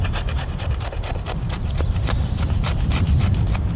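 Knife blade scraping a stick of resinous fatwood into fine shavings and dust, in quick repeated strokes of several a second.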